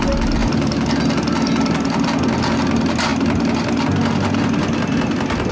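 Diesel injection pump test bench running and driving a Denso four-cylinder rotary injection pump: a steady mechanical hum, with a sharp click just after the start and another about three seconds in.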